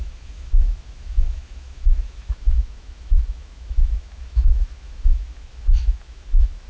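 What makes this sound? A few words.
footsteps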